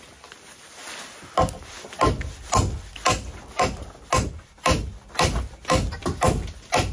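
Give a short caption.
Axe chopping into a wooden log, cutting out a groove.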